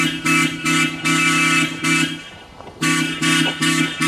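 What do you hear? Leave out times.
Car horn honking in a repeating pattern.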